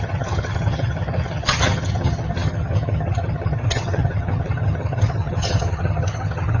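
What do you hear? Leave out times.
A farm tractor's engine running steadily with a low, even hum. A few short, faint clicks or knocks are heard at irregular intervals over it.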